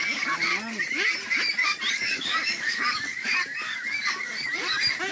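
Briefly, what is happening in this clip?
A crowded flock of domestic ducks calling all at once, a dense, unbroken chorus of many overlapping quacks, as the birds are caught and handled for crating.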